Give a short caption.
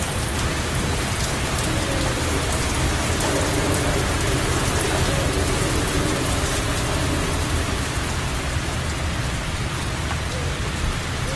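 Steady heavy rain falling.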